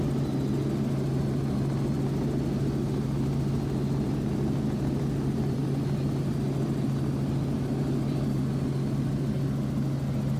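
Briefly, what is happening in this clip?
Helicopter in flight.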